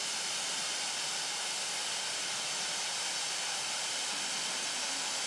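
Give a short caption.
Fan-shaped stage pyrotechnic fountain burning, its three jets of sparks spraying out with a steady hiss.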